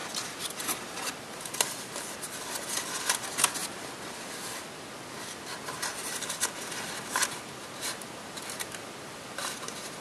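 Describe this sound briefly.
Copper tissue foil paper crinkling and rustling as it is folded and creased by hand: irregular crisp crackles.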